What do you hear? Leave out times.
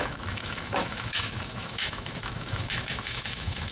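Metal seasoning shaker shaken over a beef roast on a grill.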